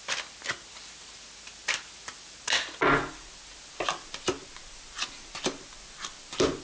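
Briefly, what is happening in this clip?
Tarot cards being handled and drawn on a table.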